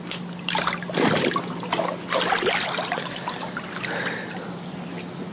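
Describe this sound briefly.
A dog splashing into a swimming pool and paddling.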